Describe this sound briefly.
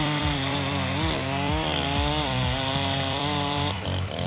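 ZimAni two-stroke chainsaw running, its engine revving up and down over and over, with a steady low drone beneath.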